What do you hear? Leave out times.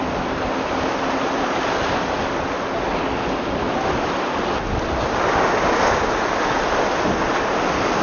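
Choppy inlet water and surf rushing steadily, with wind buffeting the microphone.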